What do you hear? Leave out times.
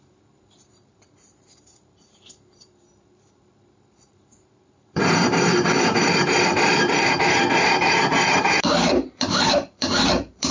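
Hand file rasping along the edge of a steel rebar-cutter jaw.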